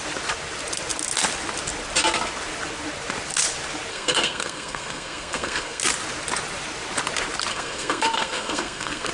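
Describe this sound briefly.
Scattered metallic clicks and clinks of a folding metal twig stove being handled, with sticks knocked and placed into it, against a quiet forest background.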